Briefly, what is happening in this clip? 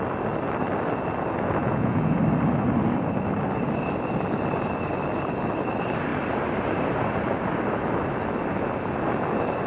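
F/A-18C Hornet jet engines on an afterburner takeoff roll and climb-out: a loud, steady jet roar with a steady high whine over it.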